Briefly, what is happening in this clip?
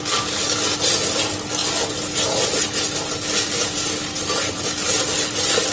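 Thin plastic freezer bag crinkling and rubbing as hands press and smooth it against the inside of a cake mould; faint, irregular rustling with small crackles.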